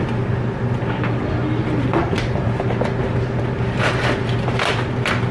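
Unpacking a package by hand: scattered rustles and light clicks, busier about four to five seconds in, over a steady low hum.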